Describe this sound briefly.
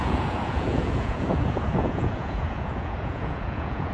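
Wind buffeting the microphone over a low, noisy rumble of distant jet aircraft and road traffic, easing off gradually.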